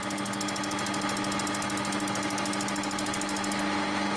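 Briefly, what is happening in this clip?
Metal-turning lathe running steadily while turning down a small drilling jig held between chuck and tailstock centre.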